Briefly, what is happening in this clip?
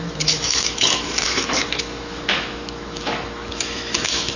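Paring knife scraping and cutting along the inside of a geoduck clam's shell to free the body, a run of short, irregular scraping strokes.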